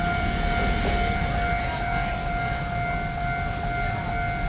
Keelung, Taiwan - Train passes
Traditional market next to the waiting train passes, Binaural recordings